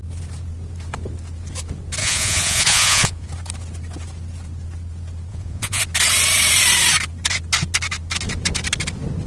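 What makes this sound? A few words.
cordless screwdriver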